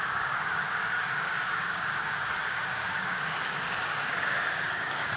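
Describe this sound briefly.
A Class 55 Deltic diesel locomotive runs steadily, its twin Napier Deltic two-stroke engines heard over the rolling of its sleeper coaches as the train slows into the station. The sound eases slightly as it goes.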